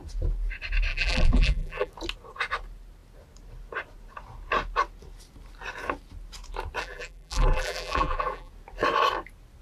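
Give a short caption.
Kitchen knife cutting and scraping live spoon worms on a wet wooden cutting board.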